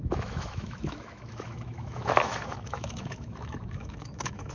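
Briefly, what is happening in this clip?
Water splashing and sloshing as a hooked shad is reeled in to the bank.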